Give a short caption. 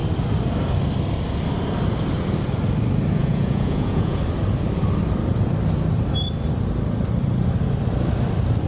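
Road traffic at close range: motor scooters and cars running around the listener, a steady low rumble with no single event standing out.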